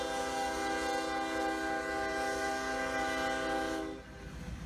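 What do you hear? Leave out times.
Freight train's multi-chime air horn sounding the grade-crossing signal: a long blast, a short one.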